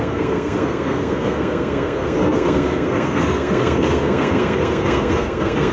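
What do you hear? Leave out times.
R62A subway car running through a tunnel at speed, heard from inside the car: a steady rumble of wheels and running gear, with wheels clicking over rail joints and a few louder knocks.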